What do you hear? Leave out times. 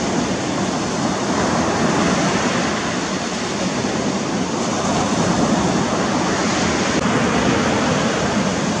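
Black Sea surf breaking and washing up a sandy beach: a continuous rushing wash that swells and eases slightly with each wave.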